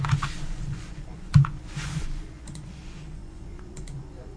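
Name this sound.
computer keyboard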